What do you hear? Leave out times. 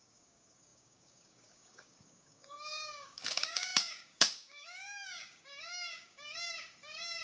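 Alligator crushing a turtle's shell in its jaws.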